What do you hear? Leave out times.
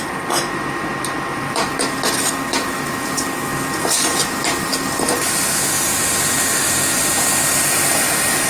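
A steel spoon clinking, knocking and scraping against a stainless steel cooking pot as masala paste and boiled chickpeas are stirred, in many short sharp strikes. A steady faint high hum runs underneath.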